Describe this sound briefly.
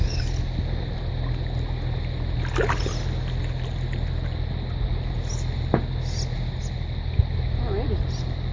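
A small mountain creek flowing with a steady low rumble.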